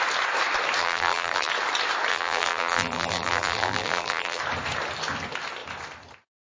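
Small audience applauding, a dense patter of hand claps that cuts off abruptly near the end.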